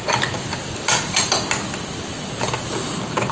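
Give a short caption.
A scattered handful of faint, light clicks and taps as the AM5 CPU socket's metal load plate and retention lever are handled by hand.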